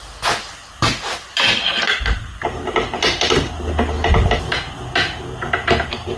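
A run of light, irregular clicks and knocks, as of small hardware and wood being handled, with a faint low hum in the middle.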